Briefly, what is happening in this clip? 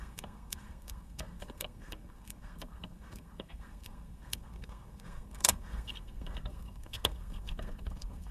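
Wooden spoon and metal fork mixing rice and spring-cabbage kimchi in a ceramic bowl: many quick clicks and scrapes of the utensils against the bowl.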